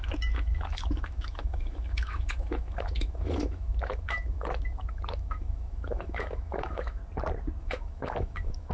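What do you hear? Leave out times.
Close-miked gulping and swallowing as a large bowl of milky liquid is drunk down.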